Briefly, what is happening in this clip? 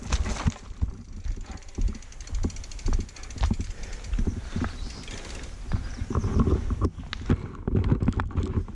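Santa Cruz Blur cross-country mountain bike descending a rocky trail: tyres knocking and crunching over rocks and loose stones, the bike rattling, over a steady low rumble of bumps and wind on the body-mounted camera.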